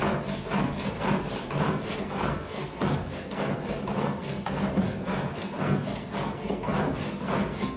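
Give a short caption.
Pull-cord manual onion chopper being pulled again and again, its spinning blades whirring and clattering through chopped onion in a steady rhythm of repeated strokes.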